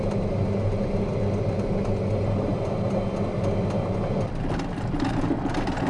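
Electric golf cart with an AC motor driving: a steady hum from the motor and drivetrain, with tyre noise. About four seconds in it turns rougher and more uneven, as the cart runs on a gravel dirt track.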